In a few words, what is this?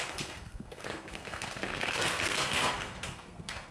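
plastic bag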